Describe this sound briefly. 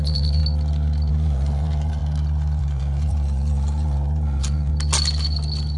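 A steady low droning hum.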